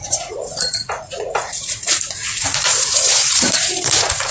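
Newspaper pattern paper rustling and crinkling as it is handled on the cutting table, with scattered light clicks. A couple of short high squeaks come about a second in.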